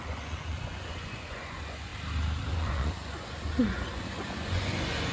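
A 4WD vehicle's engine running with a low rumble on a dirt track, growing louder near the end. There is one short falling squeak about four seconds in.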